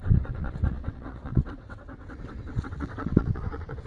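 German Shepherd dog panting close to the microphone in quick, rhythmic breaths, with a few louder low thumps among them.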